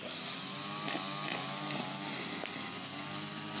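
Roadside ambience: a steady high-pitched buzz over the low hum of a car coming up the road, with a couple of faint clicks.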